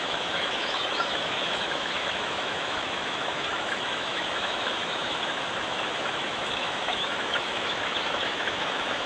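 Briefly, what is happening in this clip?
Steady outdoor hiss picked up by a trail camera's microphone.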